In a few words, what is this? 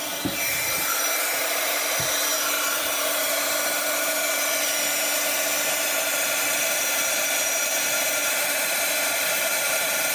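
heat gun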